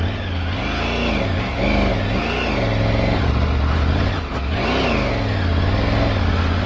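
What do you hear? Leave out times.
Triumph Tiger 900 Rally Pro's three-cylinder engine running under way while climbing, its revs rising and falling over and over as the throttle is opened and closed.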